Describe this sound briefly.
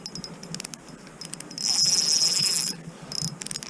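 Spinning reel's drag buzzing as a hooked trout pulls line off it, the drag set very loose.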